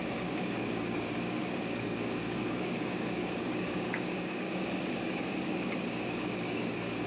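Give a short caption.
JCB 3DX backhoe loader's diesel engine running steadily under load as the backhoe digs, heard close by.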